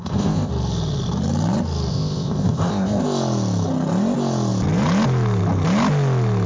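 Aston Martin drift car's V8 engine being revved hard through its side-exit exhaust in repeated quick throttle blips, the pitch rising and falling about every half second.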